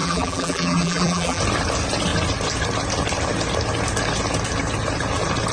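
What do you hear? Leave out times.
Onion-tomato masala cooking in oil in a metal kadai, giving a steady low sizzle and bubbling, with a few light ladle stirs against the pan.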